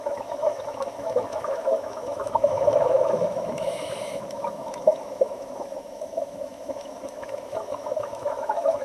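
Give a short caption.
Underwater sound of a scuba diver breathing through a regulator.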